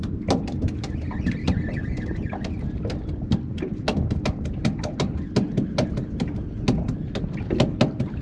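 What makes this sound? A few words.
water lapping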